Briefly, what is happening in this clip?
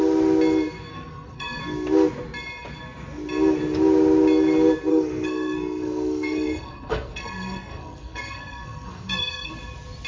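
Steam locomotive No. 40's chime whistle blowing the grade-crossing signal: two long blasts, a short one.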